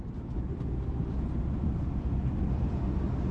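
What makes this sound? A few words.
vehicle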